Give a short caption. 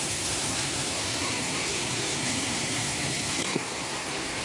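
Waterfall: a steady, even rush of water pouring over rocks.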